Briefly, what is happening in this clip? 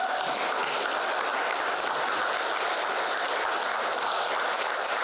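The last chord of an acoustic string band (fiddle, guitars, upright bass) dies away.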